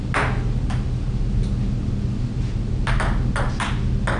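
Plastic table tennis ball clicking off paddles and the table: one sharp hit about a third of a second in, two fainter clicks after it, then a quick run of clicks in the last second and a half. A steady low hum lies underneath.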